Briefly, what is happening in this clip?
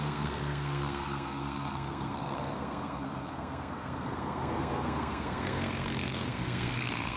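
Busy road traffic passing close by: minibuses and cars driving past in a steady wash of engine and tyre noise.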